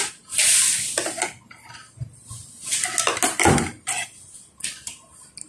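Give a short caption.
Chopsticks and a metal spoon clinking and scraping against a pot and a glass bowl as noodles are moved into the soup: a run of short, irregular clicks and scrapes.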